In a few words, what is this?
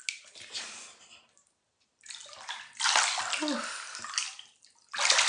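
bath water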